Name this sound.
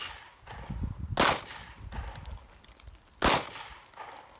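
handgun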